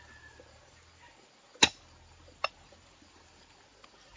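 A large kitchen knife knocking on a wooden chopping block twice: a sharp knock about one and a half seconds in and a lighter one just under a second later.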